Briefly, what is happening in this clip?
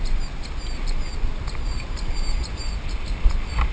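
Mountain bike riding on a rocky dirt singletrack, heard from a helmet camera.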